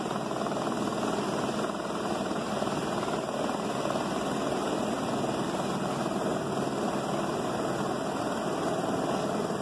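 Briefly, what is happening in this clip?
Helicopter hovering, its rotor and engine running steadily, over the continuous rush of floodwater pouring through a rocky canyon.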